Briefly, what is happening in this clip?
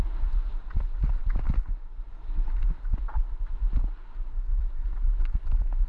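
Mountain bike descending a dry dirt trail: irregular knocks and rattles as the bike hits bumps, with tyres scraping loose dirt, under a steady low wind rumble on the helmet-mounted microphone.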